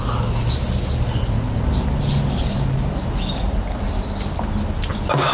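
A small animal chirping repeatedly in short high notes, about two to three a second, over a low steady hum. A brief loud sound comes about five seconds in.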